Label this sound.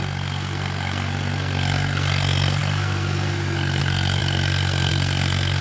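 tractor engine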